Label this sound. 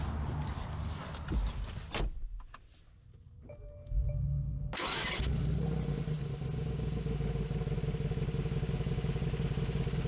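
car engine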